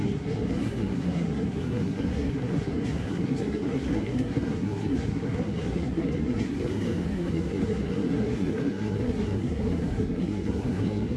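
Hakone Tozan Railway electric train running uphill, heard from inside the passenger car: a loud, steady rumble of wheels on rail with a steady motor hum.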